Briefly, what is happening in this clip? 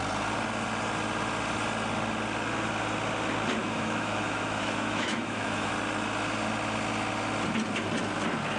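New Holland TN75S tractor's diesel engine running just after starting.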